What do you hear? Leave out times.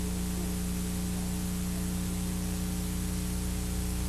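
Steady electrical mains hum with a few higher overtones and a faint even hiss, carried on the VHS tape transfer, with no other sound.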